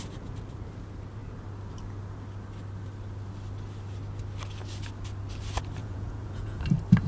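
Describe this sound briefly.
Clockwork spring motor of a 1930 Mengel Playthings Miss America toy boat running with a steady low hum.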